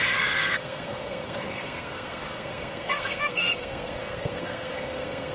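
High-pitched shouts of children on a football field: a call in the first second and another a little after three seconds in, over a steady faint hum.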